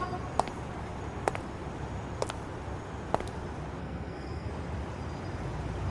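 Booted footsteps on paving, about one step a second, ending about three and a half seconds in, over a steady low outdoor rumble like distant city traffic.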